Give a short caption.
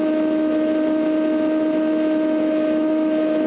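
Cessna 172N's four-cylinder Lycoming engine and propeller droning steadily in cruise flight, with wind rushing past the camera under the wing. The drone carries a steady, even hum that holds one pitch throughout.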